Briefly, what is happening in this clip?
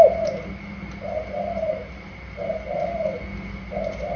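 Caged spotted doves cooing.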